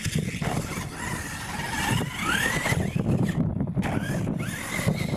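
Radio-controlled monster truck's electric motor whining, rising and falling in pitch several times as it is throttled on and off, over a steady low rumble.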